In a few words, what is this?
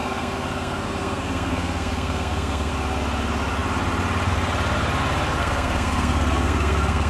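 engine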